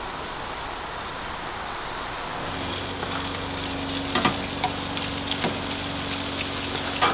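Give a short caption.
Marinated chicken skewers sizzling on a hot grill grate.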